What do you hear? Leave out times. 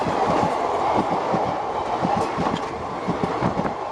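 Indian Railways express passenger coaches rolling past at close range, their wheels clattering rhythmically over the rail joints under a steady rumble.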